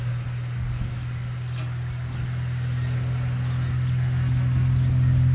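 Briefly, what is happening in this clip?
1957 Cessna 172's six-cylinder Continental O-300 engine and propeller at takeoff power, a steady drone that grows louder as the plane rolls and lifts off.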